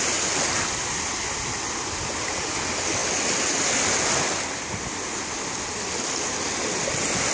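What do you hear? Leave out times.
Small Black Sea waves washing through the shallows.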